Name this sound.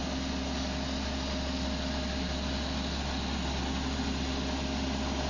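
road roller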